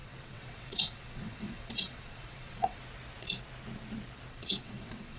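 Computer mouse clicking: five short, sharp clicks spaced about a second apart, the last one fainter, with near silence between them.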